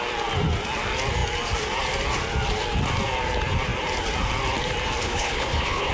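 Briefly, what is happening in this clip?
Mountain bike climbing a dirt forest trail: a steady whine that drifts slightly up and down in pitch, over tyre rumble and wind buffeting on the microphone, with irregular knocks from bumps.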